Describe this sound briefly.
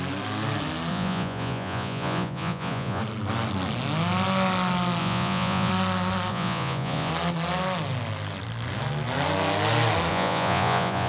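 Several demolition derby compact cars' engines revving hard and unevenly as they push and ram each other, with a few sharp crashes of cars colliding.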